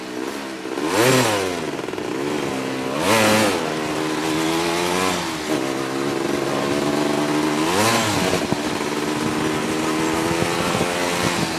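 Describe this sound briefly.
Four-wheeler (ATV) engine running hard, its pitch climbing and dropping again and again as the throttle is opened and closed.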